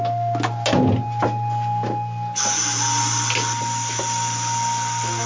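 Sink tap turned on about two and a half seconds in, water running steadily into the basin, after a couple of sharp knocks about half a second in. A steady low droning tone with long held notes sounds underneath.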